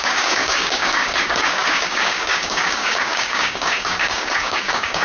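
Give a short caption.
A small group of people applauding.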